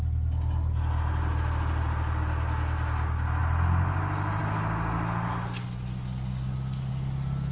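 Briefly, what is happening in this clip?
Small motor boat's engine running steadily with a low hum while the boat pushes through broken river ice.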